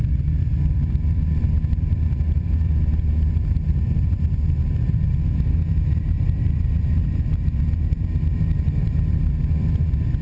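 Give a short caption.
Light biplane's piston engine droning steadily in flight, heard from on board along with the rush of air.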